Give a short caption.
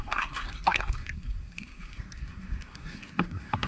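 Scattered knocks, clicks and handling noises on a plastic sit-on-top fishing kayak while a small perch is reeled in and lifted aboard.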